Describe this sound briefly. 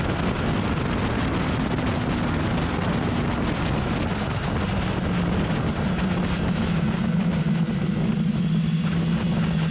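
BMW S1000XR's inline-four engine running hard at speed, under heavy wind and road noise on the microphone.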